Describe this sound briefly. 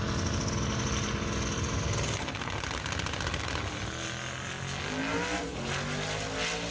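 Drag-race cars running at the starting line with a loud, loping rumble.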